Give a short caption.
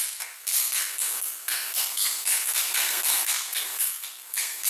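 Two people's hands clapping and slapping against each other in a hand-slap routine.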